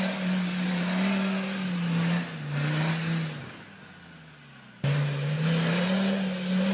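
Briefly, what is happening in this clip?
Land Rover Defender's TD5 five-cylinder turbodiesel, turbo upgraded, revving hard under load on a steep rocky climb. The engine is held high, dipping and rising again and again, with a few sudden breaks in the sound.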